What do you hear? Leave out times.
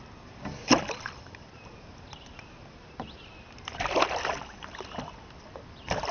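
A small hooked striped bass splashing and thrashing at the surface beside a canoe, in scattered short bursts, with a few sharp knocks.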